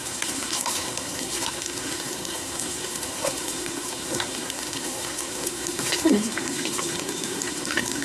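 A ferret lapping duck soup from a stainless steel bowl, a string of small irregular clicks over a faint steady hum. A short falling squeak comes about six seconds in.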